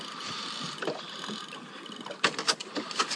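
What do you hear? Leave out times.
Small waves sloshing and lapping around a fishing kayak on choppy sea.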